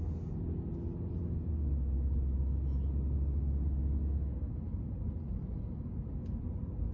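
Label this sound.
car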